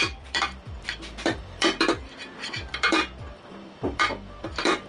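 A utensil clinking and scraping against a glass baking dish as it is greased with lard: a dozen or so sharp, irregular clinks with softer scraping between.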